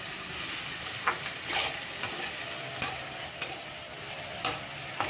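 Grated cauliflower and green beans sizzling in hot oil in a metal kadai while a metal spatula stirs them, with a short scrape of the spatula against the pan every half second to a second.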